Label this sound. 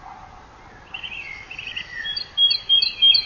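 songbird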